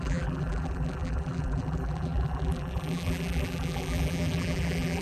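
A vehicle engine idling: a steady low hum that holds the same pitch throughout.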